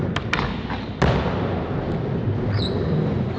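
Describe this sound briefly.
Skateboard wheels rolling over plywood ramps, broken by sharp clacks of the board popping and landing.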